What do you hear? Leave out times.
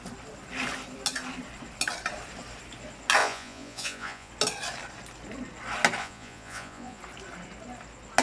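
Spatula stirring and turning chicken pieces in a frying pan on a gas stove.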